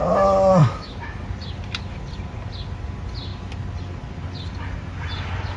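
A short whining vocal sound lasting under a second, held level and then dropping in pitch at its end. Faint high chirps repeat every half second or so, and a single sharp click comes about two seconds in.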